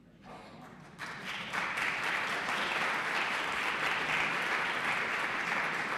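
Audience applauding: clapping starts faintly about half a second in, swells to full strength within another second, holds steady, and tails off near the end.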